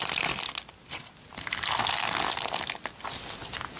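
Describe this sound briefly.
Hands squeezing and kneading a clear squishy stress ball packed with bumpy rainbow beads.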